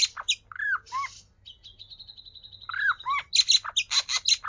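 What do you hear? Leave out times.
Caged srikantil (ashy drongo) singing in a repeating phrase.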